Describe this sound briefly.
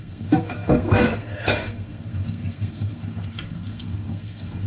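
Dishes and cutlery clattering against each other and the stainless steel sink during washing-up by hand, with water running from the kitchen tap.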